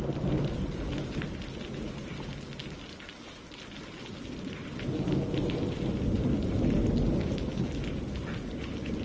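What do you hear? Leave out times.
Rain falling with rolling thunder.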